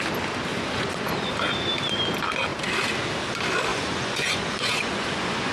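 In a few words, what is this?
spoon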